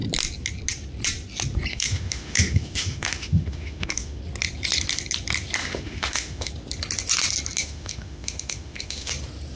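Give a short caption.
Sheltie puppy chewing and pawing a small white plastic object: irregular crisp clicks and scrapes of teeth on hard plastic, with the toy knocking about on a tile floor.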